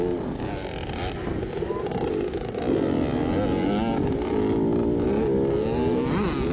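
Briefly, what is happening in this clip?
Youth dirt bike engine revving hard through the gears on a motocross track, heard from the bike itself: its pitch climbs again and again, dropping at each shift, over a steady rush of wind noise.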